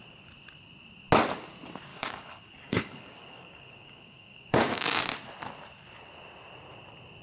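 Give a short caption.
Imperial Dragon Nitro Express roman candle, a mixed-effect consumer firework, firing its shots.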